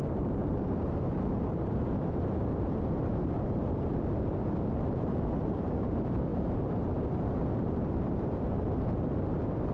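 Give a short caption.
Steady, loud rush of airflow over a camera mounted outside the fuselage of a Cessna 177RG Cardinal in flight, with the engine and propeller noise blended into the rumble.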